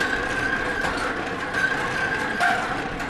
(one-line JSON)
{"title": "Morning Star Ridge, Lamy, NM, USA - Squeaky Windmill Pumping Water in a New Mexico Desert", "date": "2020-02-20 13:00:00", "description": "Listen to this giant old rusty windmill speed up and slow down as the wind helps it pump water for thirsty cattle in this gorgeous high desert of New Mexico.", "latitude": "35.47", "longitude": "-105.93", "altitude": "1939", "timezone": "America/Denver"}